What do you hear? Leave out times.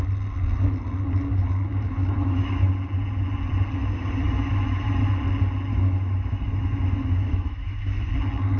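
Wind rushing over the microphone of a camera carried on a road racing bike at race speed: a loud, steady rush with a constant hum underneath.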